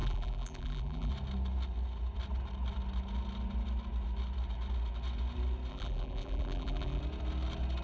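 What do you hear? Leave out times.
Caterham Seven race car's four-cylinder engine heard from the open cockpit, pulling hard through the gears.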